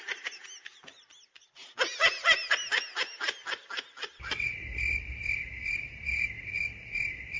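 Quick, high-pitched giggling in short bursts, then from about four and a half seconds in a cricket chirping in even, rapid pulses that starts suddenly.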